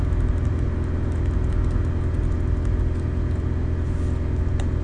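Typing on a computer keyboard: quick runs of key clicks, denser in the first few seconds and then sparse, over a steady low hum.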